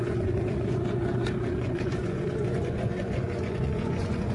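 A small fishing boat's engine idling, a low steady rumble with a faint steady hum over it that fades near the end.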